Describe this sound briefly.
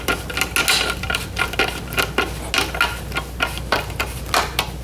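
Phillips screwdriver turning screws into a plastic bracket on an aluminium tube: irregular clicks and ticks, with a couple of short pauses.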